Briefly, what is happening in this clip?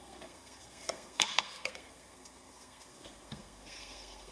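Wooden parts of a dovetail jig being handled: light clicks and knocks of wood on wood as a saddle square and small boards are moved into place.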